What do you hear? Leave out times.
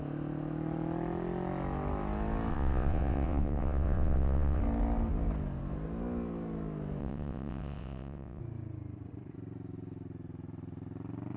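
Kawasaki Versys 650's parallel-twin engine under way on a winding road, its revs climbing and falling again and again as the rider accelerates out of bends and rolls off into the next.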